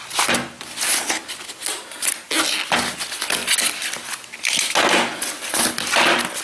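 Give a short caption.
Snap-off utility knife blade slicing along the edge of a corrugated cardboard mailer, in irregular short scrapes and rustles.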